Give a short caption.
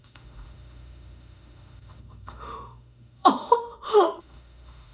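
Electric rechargeable arc lighter making a thin, high buzz as its arc is held to a candle wick.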